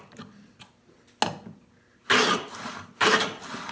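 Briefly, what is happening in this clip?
Hand tools working along a groove in a wooden rail.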